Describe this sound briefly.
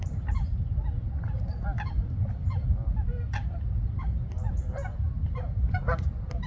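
Waterfowl calling over and over.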